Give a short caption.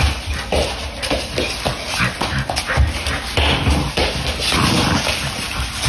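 Small dog's play noises while tugging on a rope toy.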